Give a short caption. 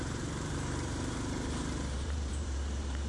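Royal Enfield Classic 350's single-cylinder engine running under way in city traffic, with wind and road noise.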